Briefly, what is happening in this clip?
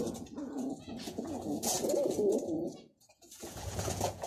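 Racing pigeons cooing: low, warbling coos.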